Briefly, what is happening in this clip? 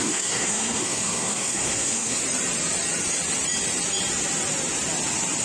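Steady rushing water of a waterfall, a dense even hiss.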